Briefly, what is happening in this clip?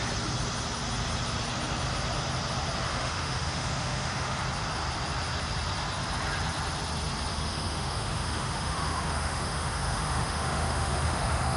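Distant BNSF freight train with diesel locomotives, approaching.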